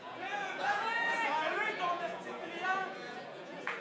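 Several voices talking and shouting over one another, the onlookers' chatter around a cage fight, with one sharp smack just before the end.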